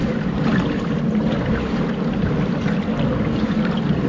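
Water trickling and splashing around a kayak: a steady, even wash of noise.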